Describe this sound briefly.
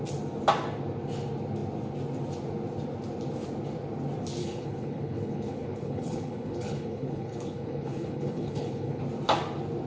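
Garlic being peeled and trimmed with a kitchen knife: frequent small crackling clicks of blade and papery skins.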